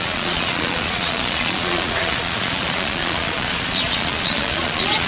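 Steady rush of a fountain's falling water, with a few faint budgerigar chirps about three and a half seconds in.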